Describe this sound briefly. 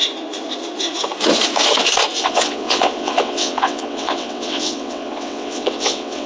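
Rattles, clicks and knocks inside an off-road vehicle's cabin as it drives over sand dunes, over a steady running noise.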